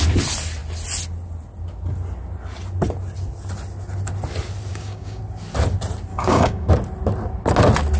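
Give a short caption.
Deck stain applicator pad on a pole rubbing back and forth over wooden deck boards.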